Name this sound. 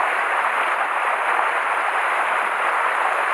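stream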